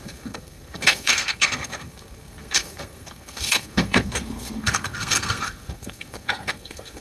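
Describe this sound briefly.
Scattered sharp clicks and light knocks of hand-work inside a wardrobe carcass: a tape measure and tools handled against the panels.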